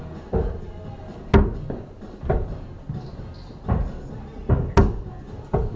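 Steel-tip darts striking a Winmau Blade 6 bristle dartboard: a run of short thuds about a second apart, two of them sharper and louder than the others.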